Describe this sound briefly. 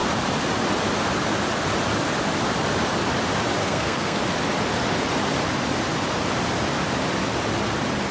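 Fast-moving James River water rushing and churning around concrete piers: a steady, loud rush of water.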